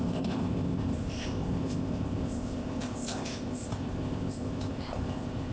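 Sunbeam microwave oven running with a steady hum while the bag of popcorn inside pops now and then, a few sharp scattered pops.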